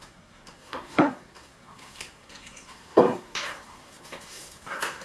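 A few separate knocks and clatters of containers and utensils being handled and set down on a work counter, the loudest a little past the middle.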